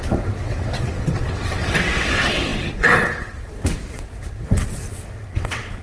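Footsteps on a bamboo hardwood floor, about one a second, with one sharp, much louder knock about three seconds in.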